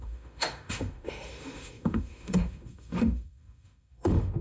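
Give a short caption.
A series of separate knocks and thuds, about a dozen at irregular intervals, each with a short ring.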